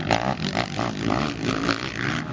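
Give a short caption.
Racing quad (ATV) engines revving hard around a dirt motocross track, their pitch rising and falling with throttle and gear changes.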